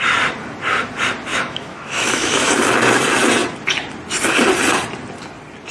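A person eating hot rice-noodle soup up close: a few short puffs of breath over the noodles, then longer slurping noises in the middle.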